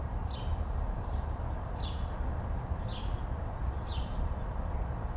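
A small bird chirping: short falling chirps repeated roughly once a second, over a low, steady background rumble.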